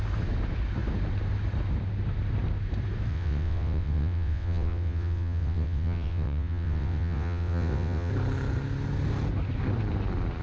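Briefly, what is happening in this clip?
An off-road 4x4 being driven through deep snow, heard from inside: a steady low engine drone under rough tyre and snow noise.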